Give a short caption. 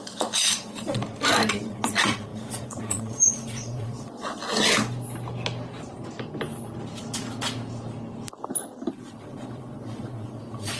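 Irregular sharp knocks and clatters, as of wooden pieces and tools being handled at a workbench, over a faint steady low hum.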